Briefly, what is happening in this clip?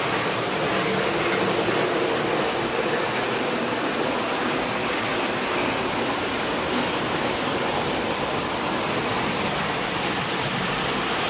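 S-gauge model trains, a freight and an AFL Silver Flash passenger train, running on metal track.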